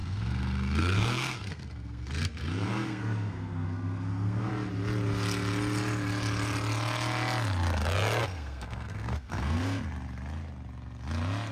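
Mega truck's engine revving hard in surges, pitch climbing and falling several times, then held high and steady for about four seconds before dropping off and blipping twice more near the end.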